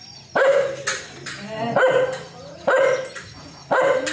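Fierce dog barking: a run of about six sharp barks, roughly one a second.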